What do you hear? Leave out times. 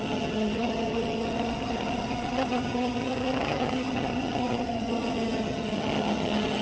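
Racing kart engine heard on board at high revs, its pitch holding steady on the straights and dipping briefly in the bends.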